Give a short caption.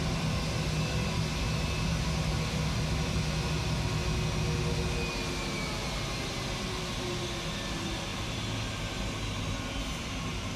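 Airbus A320's twin jet engines idling with a steady whine and low hum.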